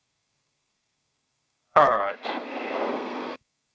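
A brief, unintelligible radio transmission over the aircraft's audio feed, about a second and a half long: a short voice-like pitched sound, then a steady radio hiss that cuts off abruptly when the transmission ends.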